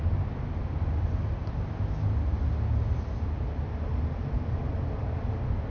Milano, Italia - WLD. macao, the new center of art and culture
20 July 2012, ~19:00